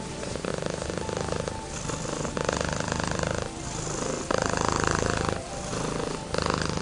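Domestic cat purring in slow, even cycles that swell and ease about once a second. The purring cuts off suddenly near the end.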